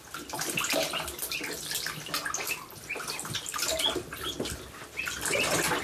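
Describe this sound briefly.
Ducklings splashing and dabbling in a shallow plastic tub of water: irregular bursts of splashing between quieter sloshing.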